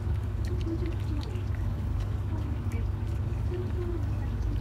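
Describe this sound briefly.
A cat eating soft flaked fish: scattered small wet chewing and licking clicks over a steady low hum.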